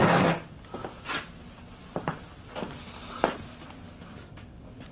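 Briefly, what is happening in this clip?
Knocks, rubbing and scrapes of furniture being handled as a man gets up from behind a desk and moves his chair.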